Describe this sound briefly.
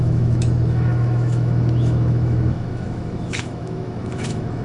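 A motor hums steadily at a low pitch.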